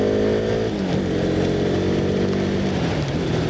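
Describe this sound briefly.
Motorcycle engine accelerating through the gears.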